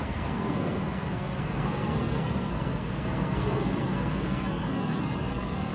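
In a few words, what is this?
box truck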